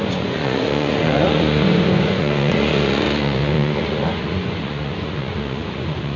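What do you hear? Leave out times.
Young infant crying during a nasal swab.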